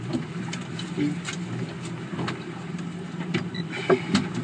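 Boat engine idling with a steady low hum, with a few sharp clicks and knocks from gear being handled on deck.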